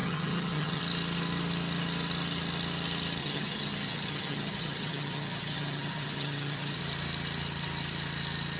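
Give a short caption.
Engine of a Rapid Spezial two-wheel tractor running steadily while it pulls a rotary hay tedder. It grows gradually fainter as the machine moves away.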